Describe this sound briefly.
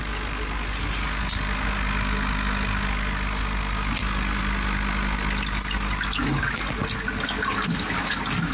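Aquarium water trickling and dripping over a steady rush, with irregular sharp drips and pops throughout.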